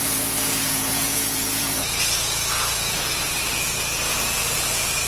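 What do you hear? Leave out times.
Pressure washer running: a steady machine hum under the hiss of the water spray.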